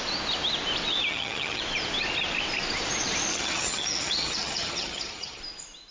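Birds chirping over a steady background hiss, fading out near the end.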